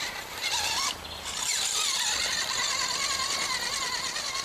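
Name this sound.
RC car motor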